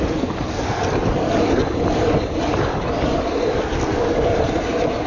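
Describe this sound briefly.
Steady rumble of wheels rolling fast over a smooth asphalt pump track, with wind buffeting the microphone.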